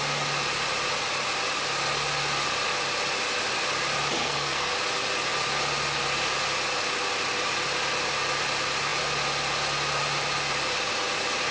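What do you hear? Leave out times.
Audi 1.8 TFSI (CJEB) turbocharged four-cylinder petrol engine running steadily, just after a new timing chain kit and iridium spark plugs.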